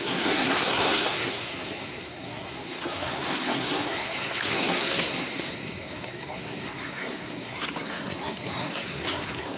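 Seawater washing and trickling among shoreline rocks, swelling to a louder rush about a second in.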